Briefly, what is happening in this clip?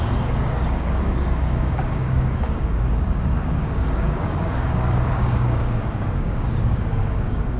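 Street traffic ambience: a steady low rumble of cars and trucks.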